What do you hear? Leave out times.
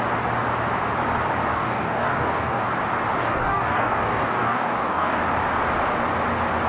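Vintage single-ended streetcar turning slowly on a turntable: a steady low mechanical hum under an even hiss.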